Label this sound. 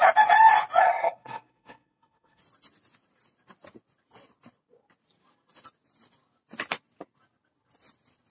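bird call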